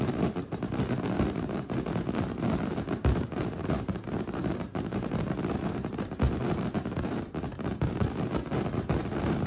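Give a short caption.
Aerial fireworks display: a continuous, rapid barrage of shell bursts and crackling.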